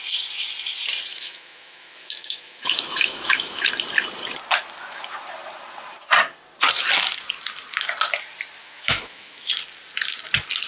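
Close-up kitchen preparation sounds: a thick liquid poured onto egg yolks and sugar in a bowl, then a run of sharp clicks, taps and soft squishy scrapes from a silicone spatula working mascarpone against its tub and bowl. Near the end an electric hand mixer starts up whipping cream, running with a steady pitched hum.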